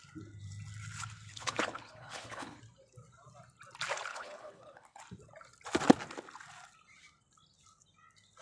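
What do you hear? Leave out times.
Wet nylon fishing net being handled in a small boat while a fish is picked out of the mesh: irregular rustling with water dripping and sloshing.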